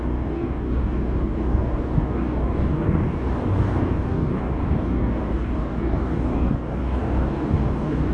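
Tall ship's diesel engine running steadily, a constant low hum, with wind buffeting the microphone.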